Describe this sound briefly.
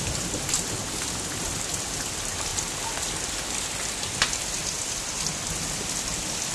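Torrential downpour: a dense, steady hiss of heavy rain pouring onto the ground and foliage, with a few sharp taps from close drops.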